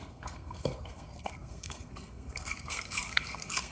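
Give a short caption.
A corgi chewing and crunching its dinner of vegetables, with sharp clicks now and then.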